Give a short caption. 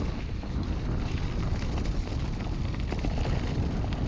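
Mountain bike descending a leaf-covered dirt trail, with heavy wind buffeting on the camera microphone, tyre rumble and scattered knocks and rattles from the bike over bumps.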